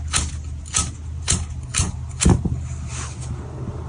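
1994 Zippo lighter's flint wheel struck with the thumb five times, sharp clicks about twice a second, the last strike the loudest, until the wick lights.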